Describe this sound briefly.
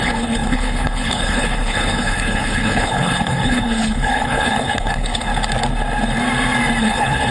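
Off-road race buggy's engine running hard, heard from on board, its note stepping up and down a few times as it changes speed. Steady clatter and knocks from the chassis and tyres on the rough gravel track run underneath.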